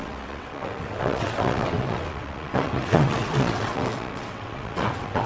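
Running noise inside a 71-931M "Vitiaz-M" articulated tram under way: a steady low rumble with irregular knocks and clatter from the wheels on the track, loudest in the middle.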